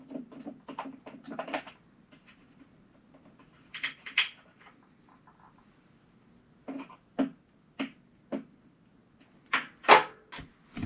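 Hand screwdriver backing out a sheet metal screw from a water heater's vent blower housing: a quick run of clicks for about two seconds, then scattered metal clicks and knocks.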